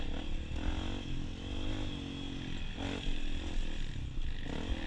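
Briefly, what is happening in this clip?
Honda CRF250F dirt bike's single-cylinder four-stroke engine being ridden hard off-road, revs rising and falling over and over with the throttle, with clattering from the bike over rough ground.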